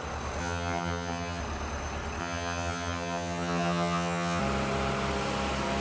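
Finn bark blower truck's engine and blower running steadily while mulch is blown out through the long hose. A little over two and a half seconds in, a louder steady droning hum with a clear pitch takes over.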